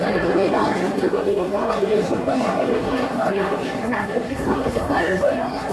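Chatter of many boys' voices overlapping in a hall, with no single speaker standing out.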